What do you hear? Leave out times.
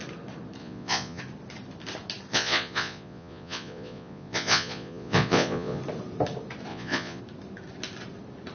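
A run of irregular clicks and crackles of plastic being handled, as a laptop RAM module's clear plastic clamshell pack is opened.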